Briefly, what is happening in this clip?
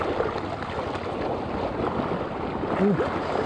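Small waves washing and splashing against rocks in shallow sea water, a steady churning rush.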